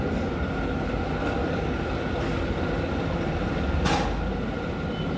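Steady low rumbling background noise with a faint steady whine over it, and a short hiss about four seconds in.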